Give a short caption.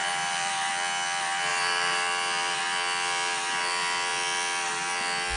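Cordless electric hair clippers running with a steady buzz, trimming an angora rabbit's wool.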